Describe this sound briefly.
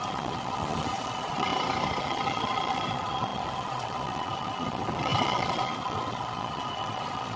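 Fishing boat's engine running steadily under way, with a high whine that wanders in pitch.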